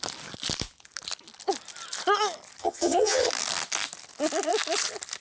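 Clear packing tape being pulled off the roll and torn in a series of noisy rips, very sticky tape, with a sharp knock about half a second in.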